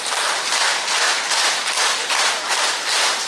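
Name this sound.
crowd clapping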